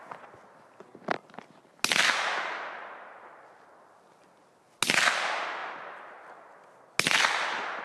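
Three rifle shots, about three and then two seconds apart, each followed by a long echo fading off. A brief clatter comes about a second in.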